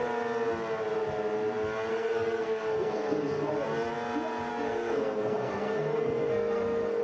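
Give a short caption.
Sport motorcycle engine held at high revs during a burnout, the rear tyre spinning in place to heat it before a drag run. The pitch stays high and steady, wavering slightly.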